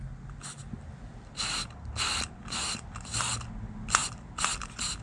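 Short hissing puffs of air, about seven in quick succession starting one and a half seconds in, pushed into an S&S Super E carburetor's fuel inlet to test whether the float needle valve seals, with a couple of small clicks among them.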